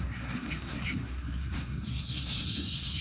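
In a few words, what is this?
bird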